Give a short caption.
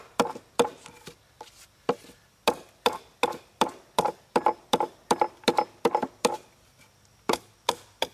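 Small hand-forged hatchet chopping into a piece of wood on a wooden bench.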